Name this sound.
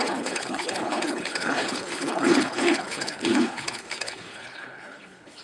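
tiger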